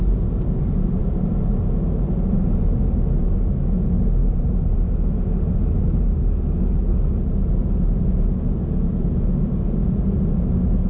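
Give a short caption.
A car driving on an asphalt road, giving a steady low rumble of engine and tyres that holds an even level throughout.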